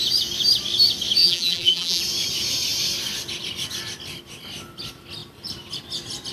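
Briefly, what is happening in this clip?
Birds chirping.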